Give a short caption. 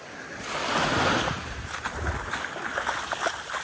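Small waves breaking and washing up a sandy beach.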